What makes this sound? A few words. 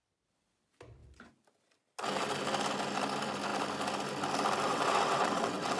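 drill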